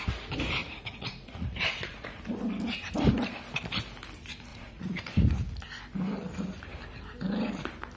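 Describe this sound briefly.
Small dog growling in play while biting and tugging at a padded motorcycle glove on a person's hand, with short scuffling and clicking noises from the struggle throughout.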